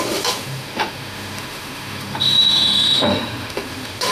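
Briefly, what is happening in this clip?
A metal spatula tossing and scraping noodles in a hot wok.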